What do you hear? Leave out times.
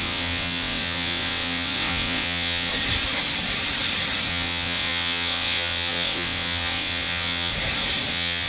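Ex-British Army 0-6-0 saddle tank steam locomotive venting steam.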